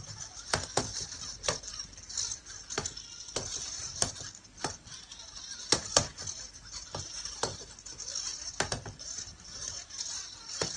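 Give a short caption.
Sphero robot balls rolling inside wooden frames and bumping into the frame walls.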